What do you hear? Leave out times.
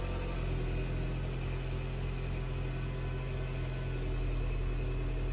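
Mercedes-Benz E200 Coupe's turbocharged four-cylinder engine idling steadily, heard from inside the cabin.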